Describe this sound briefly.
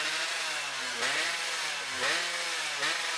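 A drag racing motorcycle's engine held at high revs.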